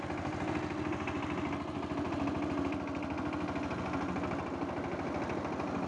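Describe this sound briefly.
Single-cylinder diesel engine of a two-wheel walking tractor running steadily, belt-driving a rice huller as grain is milled.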